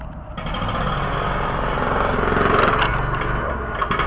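Roadworks machinery digging up a pavement: loud, steady machine noise that swells about half a second in.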